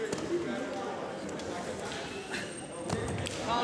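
Indistinct voices of spectators and coaches calling out in an echoing gym, with a dull thump about three seconds in.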